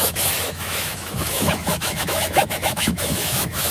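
Microfibre cloth rubbing over a car's textured interior door panel in a run of short, uneven wiping strokes, wiping off sprayed-on cleaning foam.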